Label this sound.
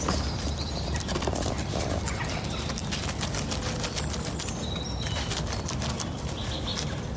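puppy footsteps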